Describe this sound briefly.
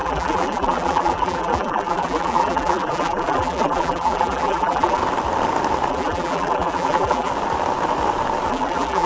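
Heavy rain falling steadily: a constant hiss of drops striking leaves and surfaces.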